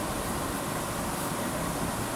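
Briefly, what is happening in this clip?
Steady background noise: a constant hiss with a low rumble underneath, even throughout, with no distinct knocks or tones.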